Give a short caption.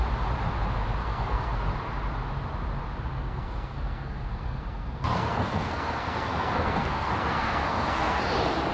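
Outdoor road traffic noise: a continuous low rumble and hiss of passing cars.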